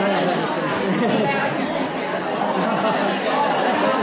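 A roomful of people talking among themselves at once: many overlapping conversations merging into a steady babble of chatter.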